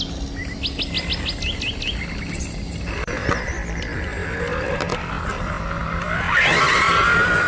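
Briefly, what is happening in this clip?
Axial Wraith radio-controlled rock crawler's electric motor whining and rising in pitch as it drives.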